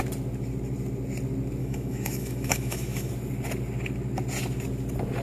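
Index cards being handled and shuffled, with light rustles and clicks and two sharper taps, one just after the start and one about halfway through, over a steady low hum.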